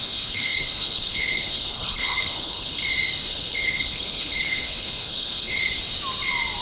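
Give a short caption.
Night insect chorus of crickets: a steady high trill.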